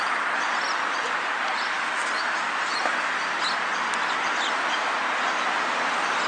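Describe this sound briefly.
Outdoor ambience.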